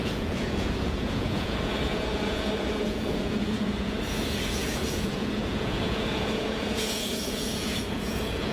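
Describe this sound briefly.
Enclosed multilevel autorack freight cars rolling past on steel rails: a steady loud rumble of wheels on track with high ringing tones.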